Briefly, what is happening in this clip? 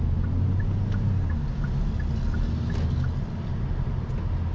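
Kia Forte GT's turbocharged four-cylinder engine and road noise, heard from inside the cabin while driving.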